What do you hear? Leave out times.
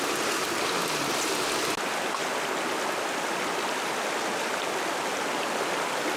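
Stream water rushing over rocks in small rapids: a steady, even hiss.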